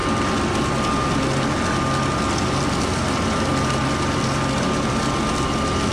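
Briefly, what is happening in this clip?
Kubota M4-071D tractor's diesel engine running steadily under load, driving a Woods BW12 batwing rotary mower while mowing. There is a steady high whine over the low engine sound.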